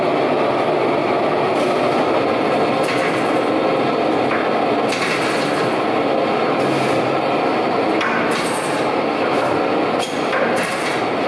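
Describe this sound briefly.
Old Tangye stationary petroleum engine running: a steady mechanical clatter with irregular sharp knocks.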